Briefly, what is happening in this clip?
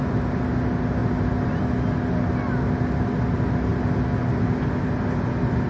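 Airbus A380 cabin noise while taxiing: the Rolls-Royce Trent 900 engines at low power give a steady hum with a few fixed whining tones over a broad rumble.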